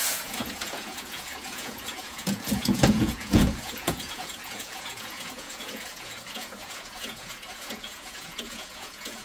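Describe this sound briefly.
A weight-driven pendulum clock movement, a 1973 SBS Feinmechanik Black Forest-style movement, ticking steadily and softly.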